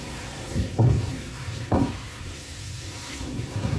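Two dull knocks about a second apart, a cup or dish being set down and handled on a tabletop, over faint steady room hiss.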